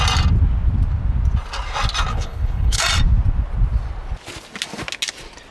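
Metal camping pots and a lid clattering and scraping in short bursts as the nesting set is stacked together, over a heavy low rumble on the microphone that stops about three and a half seconds in.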